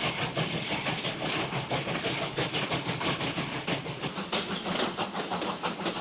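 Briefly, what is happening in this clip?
Steam locomotive running at speed.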